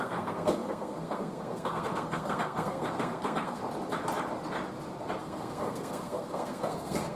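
Garage door rolling down on its tracks: a continuous rattling rumble with many small clicks from the rollers, stopping near the end.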